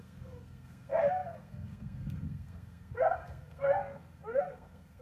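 A dog barking in a series of short, high-pitched barks, a few faint ones first, then five louder ones spaced about a second apart from about a second in.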